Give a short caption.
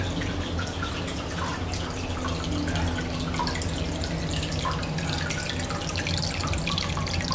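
Aquarium water circulating: steady trickling and bubbling over a low pump hum.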